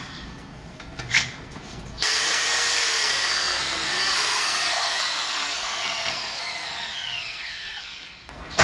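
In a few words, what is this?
electric drill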